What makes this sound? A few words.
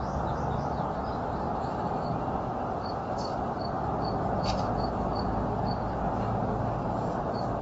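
insect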